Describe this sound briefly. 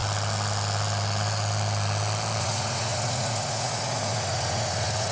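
Modified John Deere pulling tractor's diesel engine running hard under full load as it drags a weight-transfer sled: a loud, steady drone.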